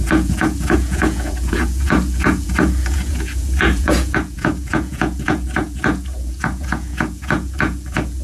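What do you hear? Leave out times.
Chef's knife chopping tomatoes on a wooden cutting board.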